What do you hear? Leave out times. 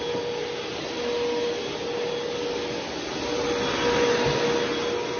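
Upright vacuum cleaner running on carpet.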